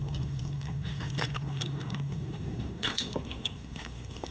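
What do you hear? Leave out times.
Boiled crawfish shell being cracked and peeled by gloved hands close to the microphone: irregular crunches and snaps.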